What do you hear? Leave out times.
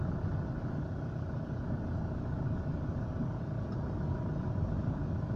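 Moving vehicle's engine and road noise heard from inside, a steady low rumble.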